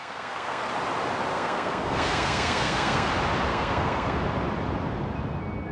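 Ocean surf swelling up over a couple of seconds and then slowly easing off, as one long wave wash. Near the end, piano notes come in over it.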